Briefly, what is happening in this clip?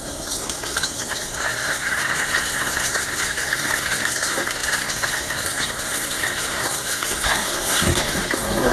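Eggs frying in a square cast-iron skillet.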